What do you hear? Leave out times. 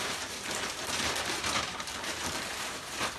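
Plastic packaging rustling and crinkling in irregular bursts, with a few sharp crackles: a poly mailer being opened and a hoodie pulled out of its clear plastic bag.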